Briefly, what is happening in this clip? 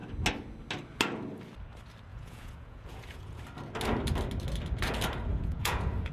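Galvanised steel car trailer's tailgate and mesh side gate being swung shut and latched: a string of sharp metal clanks and thumps.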